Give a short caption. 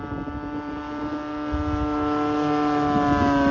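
DLE 55 single-cylinder two-stroke gas engine on an RC aerobatic plane (Valley View RC Slick 540) running steadily in flight.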